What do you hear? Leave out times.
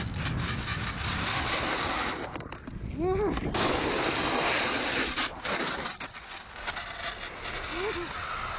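Snowboard sliding and scraping over icy, hard-packed snow, with wind rushing on the action camera's microphone.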